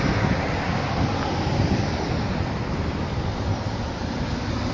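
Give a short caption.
Outdoor traffic ambience.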